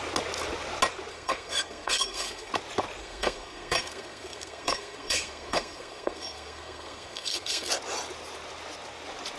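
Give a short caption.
Water swishing and splashing as a metal pan is rinsed by hand in a stream, over the steady running of the stream.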